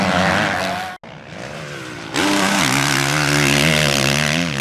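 Motocross dirt bike engines revving on the track. The sound cuts out abruptly about a second in, then a bike's engine comes back loud about a second later, its pitch wavering up and down as the rider works the throttle.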